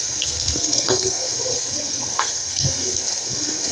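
Cheese balls deep-frying in a pan of hot oil: steady sizzling and bubbling with scattered sharp pops, a few louder ones about a second in and around two and a half seconds in.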